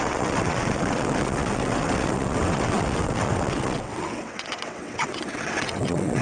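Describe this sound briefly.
Wind rushing over the microphone and skis hissing and scraping over packed snow during a downhill run.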